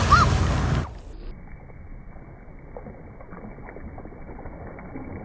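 Small waves washing and splashing onto a pebble shore. About a second in, the sound drops suddenly and turns muffled and faint, leaving soft lapping with light ticks.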